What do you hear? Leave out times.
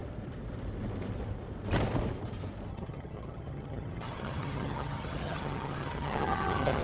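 A Toyota driving over a rough gravel road, heard from inside the cab: a steady rumble of engine and tyres on gravel.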